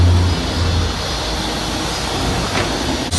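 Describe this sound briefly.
City street traffic.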